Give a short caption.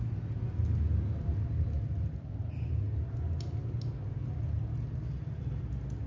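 Thin stream of water from a garden hose pattering and splashing onto a tiled floor and a cat's face and paws, with scattered sharper drips and splashes.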